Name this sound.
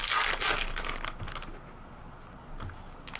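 card pack wrapper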